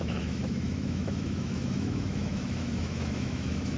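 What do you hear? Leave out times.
ATV engine running steadily under power, with its low drone shifting a little in pitch as the throttle changes.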